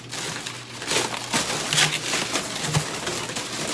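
Brown paper packing wrap rustling and crinkling in short bursts as it is pulled off a box by hand.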